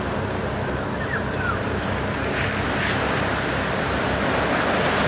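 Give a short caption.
Small waves washing on a sandy beach, a steady wash of surf mixed with wind on the microphone. A few faint short chirps that fall in pitch sound over it.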